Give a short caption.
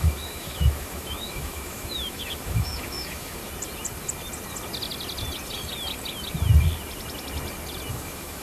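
Small songbirds chirping and trilling.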